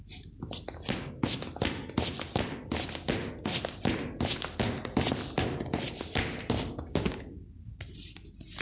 Running indoors on a concrete floor